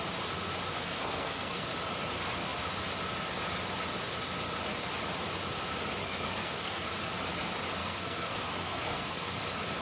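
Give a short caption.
Screw-type oil expeller pressing mustard seed, running with an even mechanical din and a thin, steady whine.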